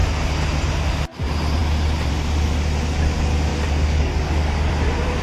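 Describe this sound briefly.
Street traffic.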